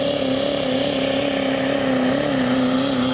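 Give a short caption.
Chevrolet Silverado pickup's Duramax turbo-diesel at full throttle pulling a weight-transfer sled, revs held high with a steady high turbo whine.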